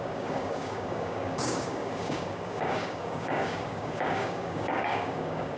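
Kitchen knife slicing eggplant on a cutting board: a series of about seven sharp chops, spaced roughly half a second to a second apart.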